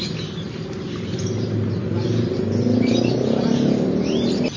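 Small birds chirping over a steady low hum that grows louder and then cuts off abruptly near the end.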